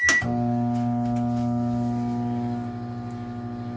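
Microwave oven starting: a short keypad beep and a click, then the steady hum of the oven running, a little quieter from about three seconds in.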